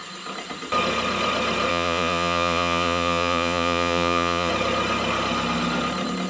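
Milling machine spindle running, and about a second and a half in the end mill bites into the metal part, giving a louder steady cutting sound with several fixed tones that eases off about a second before the end.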